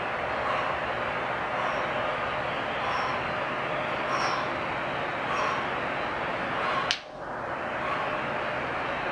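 A man breathing hard and rhythmically, about one breath a second, while straining through a slow rep on a weight machine, over a steady room hiss. One sharp click sounds about six and a half seconds in.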